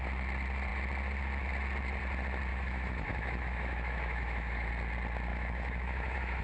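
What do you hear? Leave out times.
Go-kart engine running hard around a race track, heard from an onboard camera on the kart, a steady loud drone with rushing wind and road noise.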